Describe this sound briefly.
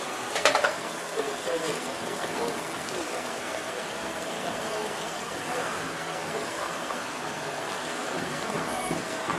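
Covered shopping-arcade ambience: a steady hiss of background noise with faint voices of passing shoppers.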